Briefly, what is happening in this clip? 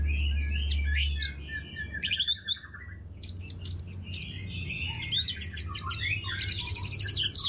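Orange-headed thrush singing loudly: quick, varied phrases of whistles, trills and chirps with short pauses between them, over a steady low rumble.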